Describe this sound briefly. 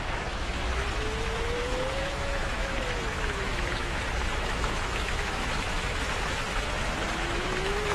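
Fountain water splashing steadily into a stone pool, a continuous even hiss.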